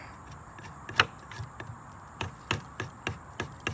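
Muela 5161 knife blade whittling a wooden stick: a dozen or so sharp, irregularly spaced clicks as the edge bites and shaves the wood, the loudest about a second in.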